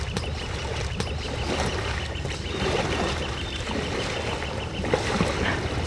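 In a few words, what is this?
paddle splashing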